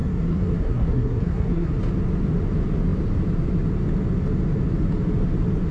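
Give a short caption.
Steady, even cabin rumble of a Boeing 787-9 heard from a window seat: engine noise, deep and unchanging, with no rise or fall.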